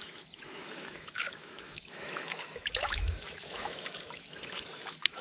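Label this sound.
water splashing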